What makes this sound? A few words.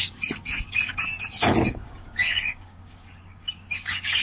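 bird chicks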